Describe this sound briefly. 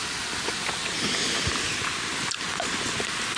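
Steady outdoor background hiss with a few small sharp clicks.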